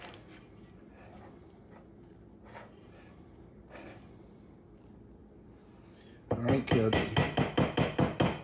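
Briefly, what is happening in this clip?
A spatula scrapes cake batter around in metal round cake pans.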